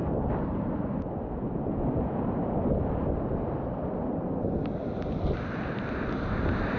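Whitewater rapids on a steep creek at high water rushing around a kayak, with water buffeting the microphone. About five and a half seconds in the rush turns brighter and hissier.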